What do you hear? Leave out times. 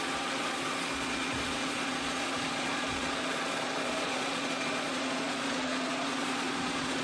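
Many robot vacuums running at once: a steady whirring drone with a constant low hum, and a few faint knocks as the robots bump about.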